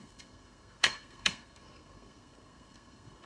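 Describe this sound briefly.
Metal spoons clinking and scraping against steel plates and bowls as rajma is served onto rice.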